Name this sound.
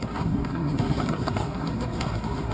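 wind noise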